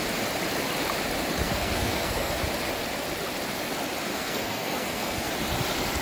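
Kenai River running fast and shallow over gravel: a steady rush of flowing water.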